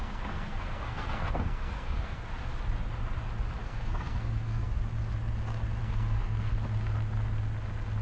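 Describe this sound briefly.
Wind buffeting the microphone over a steady low vehicle hum.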